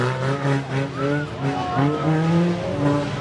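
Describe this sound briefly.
Several wreck-race cars' engines revving hard, their pitch climbing and falling over and over as they race.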